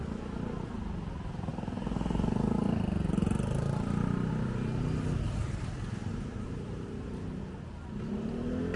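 Motor scooters riding past on the street, their engines swelling as they come close and fading away. The loudest pass is about three seconds in, and another comes near the end.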